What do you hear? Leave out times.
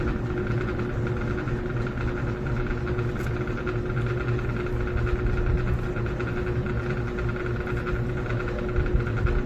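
Steady background hum holding two faint steady tones.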